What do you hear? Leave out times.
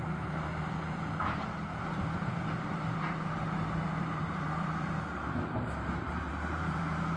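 Diesel engine of a wheeled loader-backhoe working, running steadily with a low hum that grows and eases in stretches as the machine works, dropping back briefly a few times.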